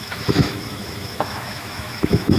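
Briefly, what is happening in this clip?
Crickets chirping steadily in a night-time lull.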